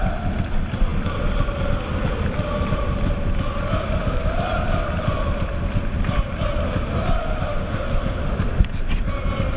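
A group of football supporters singing a chant together, heard from across the stadium as a steady, wavering drone of many voices. Wind rumbles on the microphone throughout.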